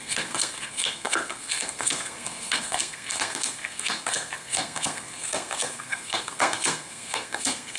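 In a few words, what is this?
playing cards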